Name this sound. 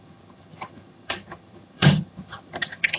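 card pack wrapper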